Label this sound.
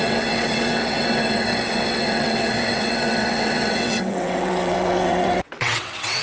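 power tool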